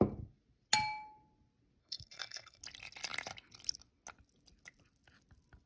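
A dull knock, then a single ringing clink of a small container against the bowl, followed by about two seconds of a thin sauce pouring and splashing into a bowl of ketchup and barbecue sauce, with a few small clicks after.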